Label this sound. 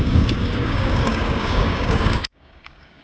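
wind noise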